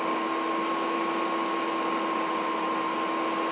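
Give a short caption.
A steady hiss under a constant mid-pitched hum, unchanging throughout.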